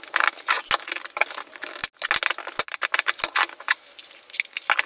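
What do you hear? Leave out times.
Irregular clicks, rattles and scrapes of one-handed bar clamps and plywood pieces being handled on a wooden workbench.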